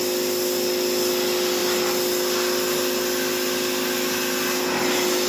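Electric car-wash pressure washer running steadily, its motor humming under the hiss of the high-pressure water jet spraying against the car's lower side and wheel arch.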